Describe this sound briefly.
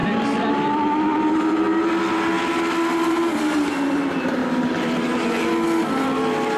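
Several Legend race cars' 1,200 cc Yamaha motorcycle engines running hard around the oval. Their pitch rises and falls in long sweeps as they accelerate on the straights and lift for the turns.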